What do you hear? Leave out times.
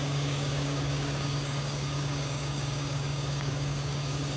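Steady night ambience: insects chirping faintly over a continuous low hum, with no change throughout.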